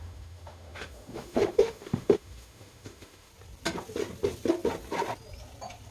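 Metal spatula stirring and scraping masala in an aluminium pot, in two runs of quick strokes about a second apart, with the frying masala sizzling underneath.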